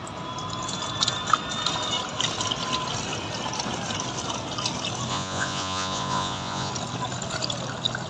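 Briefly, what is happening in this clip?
Date palm sap trickling steadily from an aluminium pot through a plastic funnel into a plastic bottle.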